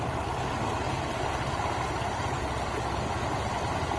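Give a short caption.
Shallow river water flowing and rippling over stones, a steady rushing babble.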